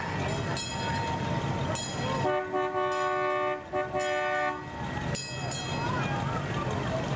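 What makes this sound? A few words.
vehicle horn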